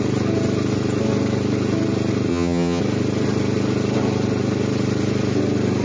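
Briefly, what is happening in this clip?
Piston air compressor running steadily, a low mechanical hum with a constant hiss above it, supplying the spray gun's air hose.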